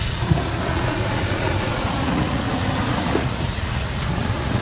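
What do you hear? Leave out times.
Shotcrete rig's engine-driven concrete pump running steadily.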